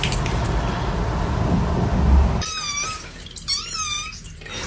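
Steady background noise, then from about two and a half seconds in a kitten mewing: several short, high-pitched calls that rise and fall, in quick groups.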